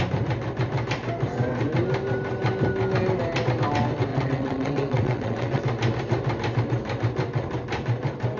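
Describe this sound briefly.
Singer Quantum Stylist EM200 computerized embroidery machine stitching an embroidery design. Its needle works in a fast, steady clatter over the motor's hum, running on without stopping.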